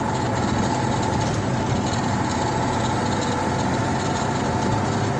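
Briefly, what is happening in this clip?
A motor vehicle's engine running steadily while driving, with tyre and road noise, heard from inside the cab.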